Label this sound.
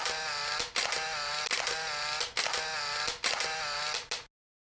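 camera shutter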